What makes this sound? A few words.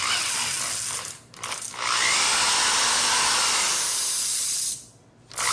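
cordless drill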